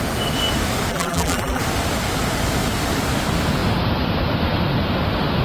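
Loud, steady rush of a muddy river in flood, fast water churning without a break.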